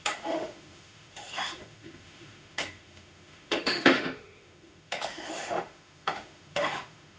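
Flat spatula stirring fried potatoes through a thick masala in a cooking pot: a string of separate scrapes and knocks against the pot, roughly one a second, the loudest about three and a half seconds in.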